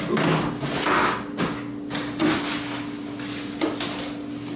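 Household clatter from tidying up: a handful of short knocks and thuds, about a second apart, of things being handled and put down, over a steady hum.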